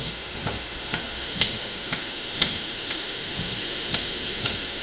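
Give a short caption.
Northern elephant seal bull giving his territorial threat call.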